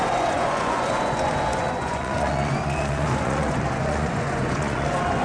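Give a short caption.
Arena crowd noise: a steady murmur of many voices with scattered calls, no sharp burst of applause.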